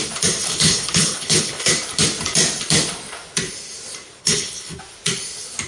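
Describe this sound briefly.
Diamond sharpening paddles of a Wicked Edge guided sharpener stroked along a Zero Tolerance knife blade.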